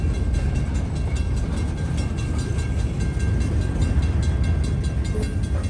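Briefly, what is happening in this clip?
Freight train of boxcars rolling past close by: a loud, steady rumble of wheels on rail with rapid, even clicking and a faint high ring.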